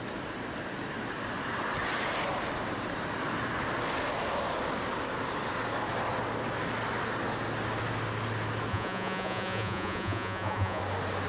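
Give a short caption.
Road traffic passing on the bridge roadway: vehicles going by one after another, the tyre noise swelling and fading.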